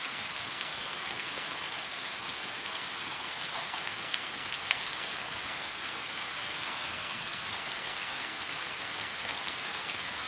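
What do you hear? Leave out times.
Steady rain: an even hiss with a faint patter of drops that does not change.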